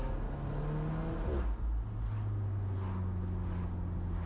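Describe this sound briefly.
Alfa Romeo 4C's mid-mounted turbocharged 1.75-litre four-cylinder engine running at low revs, heard from inside the cabin while cruising slowly.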